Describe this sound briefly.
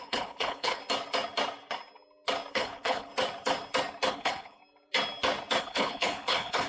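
Claw hammer tapping a socket held on the outer race of a new front wheel bearing, driving the bearing into the hub of a 2000 Honda CR125R front wheel.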